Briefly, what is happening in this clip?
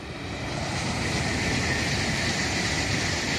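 N700 series Shinkansen bullet train passing at speed.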